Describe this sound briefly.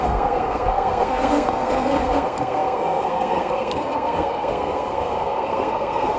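A 1/10-scale RC Toyota Land Cruiser crawler's electric motor and gearbox whining steadily as it drives slowly over soft mud.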